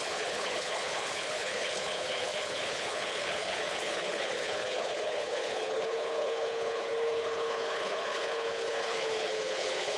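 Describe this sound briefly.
O-gauge model trains running on the layout's track, a steady rolling rumble of wheels on rails.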